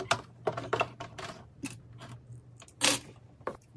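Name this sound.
sewing machine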